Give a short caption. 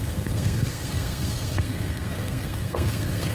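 Food sizzling in a pot as it is stirred.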